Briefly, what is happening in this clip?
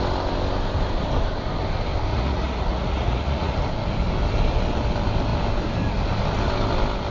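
Motorcycle being ridden along a road, heard from the rider's own camera: the engine runs steadily under wind noise rushing over the microphone.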